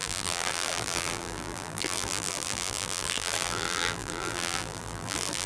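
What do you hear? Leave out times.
Schrade SCHF37 survival knife cutting with quick back-and-forth sawing strokes, in several bursts separated by short pauses.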